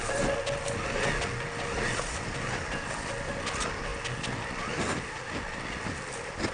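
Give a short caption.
Honda CRF300 Rally's single-cylinder four-stroke engine running at low speed on a rough dirt trail, with scattered knocks and rustling from the bumpy track and dry grass brushing past the bike.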